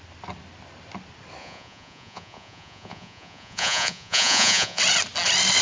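RIDGID cordless drill with a nut-driver bit running in four short bursts, starting about three and a half seconds in, turning screws in the plastic blower-motor housing of a car's air-conditioning box; the motor speed rises and falls with the trigger. Light clicks of parts being handled come before.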